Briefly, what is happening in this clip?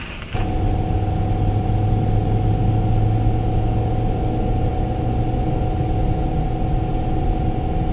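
Diesel locomotive engine running, a steady hum with several held tones, heard through a trackside camera's live audio feed.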